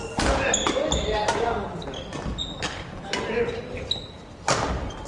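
Badminton rally: rackets striking the shuttlecock in sharp hits a second or two apart, with short squeaks of shoes on the wooden floor, echoing in a large gym hall.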